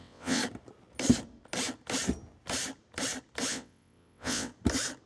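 Cordless drill driving a screw through a nylon strap into the floor, pulsed in about nine short bursts, roughly two a second.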